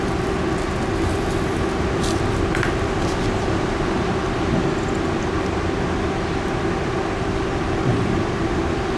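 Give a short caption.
Steady room hum with a constant low tone.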